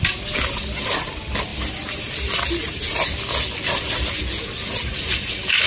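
Hands rustling a woven plastic sack and pressing soil around a potted plant's stem: scattered crinkles and soft scrapes, with one sharper rustle near the end.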